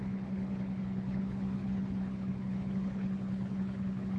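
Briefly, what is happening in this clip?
Diesel generator engine running at a steady speed on diesel with propane added through a dual-fuel conversion, a constant-pitched hum.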